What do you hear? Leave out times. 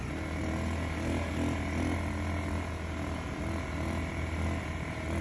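ATV engine running steadily.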